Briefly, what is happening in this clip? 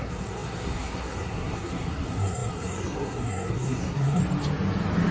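Cars driving past close by over a steady low rumble from a double-stack container freight train rolling through the crossing.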